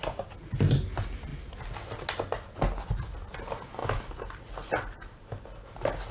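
Plastic shrink-wrap and a cardboard trading-card box handled by gloved hands: irregular crinkles, crackles and rustles, with a thump about a second in.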